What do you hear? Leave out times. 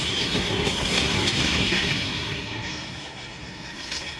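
Film sound of exploding fireworks.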